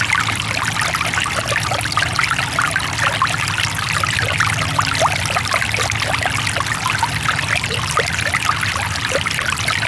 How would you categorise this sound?
Soundscapes > Nature